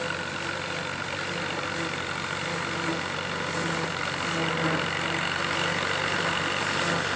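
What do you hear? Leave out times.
Vintage tractor engine running steadily with a slow, even throb as it pulls a pull-type combine through wheat, the combine's threshing machinery adding a broad rattling hiss. The sound grows steadily louder as the machine draws nearer.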